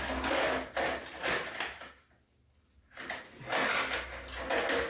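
Steel swivel being fitted onto the end of a heavy captive inline coil spring by hand, metal clinking and rattling in two busy spells of about two seconds each, with a short pause between.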